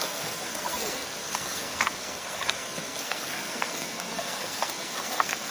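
Shallow river rushing steadily over stones in a strong current, with scattered small splashes of feet wading through the water.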